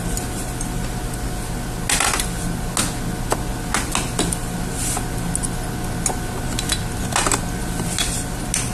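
Scattered light clicks and taps from hands working fly-tying tools and thread at a vise: a quick cluster about one and a half seconds in, then single ticks, over a faint steady hum.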